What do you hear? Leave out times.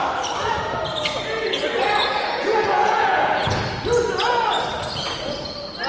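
Live basketball game in a gym: players' and onlookers' voices, shouting and talking over one another, mixed with the ball bouncing on the hardwood floor, all echoing in the large hall.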